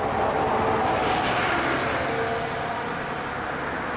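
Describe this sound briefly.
A road or rail vehicle rolling past.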